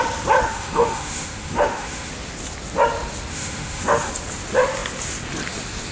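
A dog barking: a string of short barks, roughly one a second with uneven gaps.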